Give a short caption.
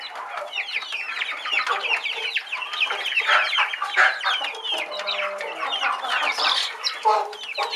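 A flock of young chickens calling continuously: many short, high peeps and chirps overlapping into a steady chatter.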